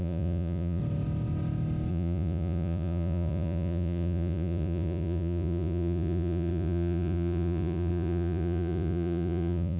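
Chevy truck engine running on compressed natural gas, accelerating hard with its revs climbing steadily toward about 5,000 rpm, heard from inside the cab. Near the end the pitch drops abruptly as the transmission shifts up.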